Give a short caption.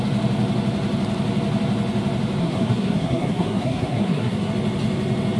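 Toshiba AW-J800A-PH top-loading washing machine spinning its drum at high speed: a steady motor hum with several held tones. The spin is running stably.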